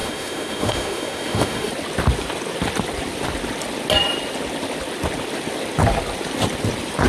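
Scattered knocks and thumps, with one sharp metallic clink about three and a half seconds in that rings briefly.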